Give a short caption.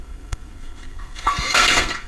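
Mustard seeds heating in cooking oil in a wok, giving a few faint scattered ticks as they begin to crackle.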